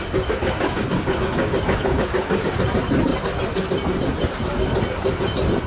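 Puffing Billy narrow-gauge steam train running: a continuous rumble and rattle with a steady hum through it.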